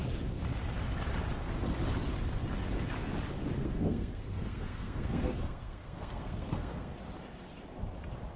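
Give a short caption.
Wind rushing and buffeting on the microphone of a moving skier, with the hiss of skis sliding on snow.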